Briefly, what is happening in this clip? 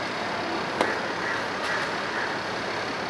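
Steady background noise of an open-air courtyard, an even hiss and hum.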